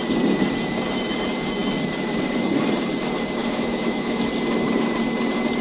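Alfa Romeo 75 rally car's V6 engine idling, heard from inside the cabin: a steady hum with a thin, steady high whine over it.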